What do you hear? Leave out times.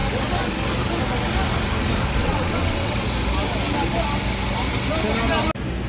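Steady low engine drone with indistinct voices of people milling about.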